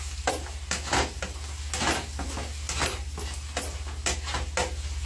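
Spatula tapping and scraping against a cooking pan in irregular clicks while eggs are stirred into a masala, over a steady low hum.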